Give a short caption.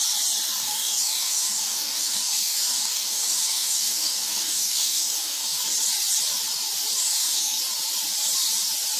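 Hose-fed paint spray gun hissing steadily as it sprays roof paint onto terracotta roof tiles, the hiss pulsing slightly and evenly, with a faint wavering whine beneath it.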